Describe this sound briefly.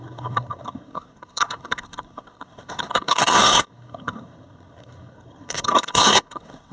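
Hand socket ratchet clicking in quick runs while turning the exhaust manifold bolts on a Rover V8 engine.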